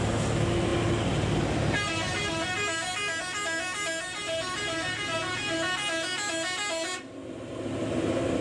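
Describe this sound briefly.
Heavy vehicles' diesel engines running on a steep mountain hairpin.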